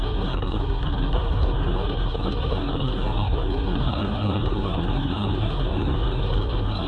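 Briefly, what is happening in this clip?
J-3 Kitten ultralight's engine and propeller running steadily in cruise flight: a loud, unchanging drone.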